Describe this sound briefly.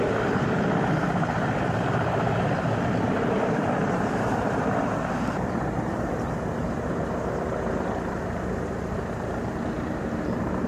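Helicopters flying low overhead: steady rotor and engine noise with a low hum.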